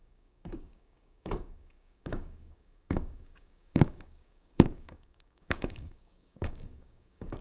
Sound effects > Human sounds and actions
Work boots on wood floor
Walking away from and towards the mic wearing heavy steel-toes workboots on a wooden floor. Recorded with a Zoom F3 Field Recorder.
walking, floor, workboots, boots, wood, steps, footsteps